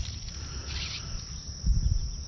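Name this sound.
insects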